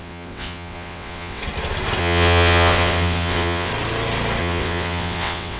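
Small motor scooter passing close by in a narrow lane, its engine swelling to loudest about two and a half seconds in and then fading as it rides away.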